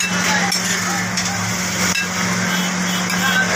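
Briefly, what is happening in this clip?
Metal spatula scraping and clinking against a large flat griddle and a ceramic plate as fried food is scooped up and served, with a few sharp clinks over a faint sizzle. A steady low hum runs underneath.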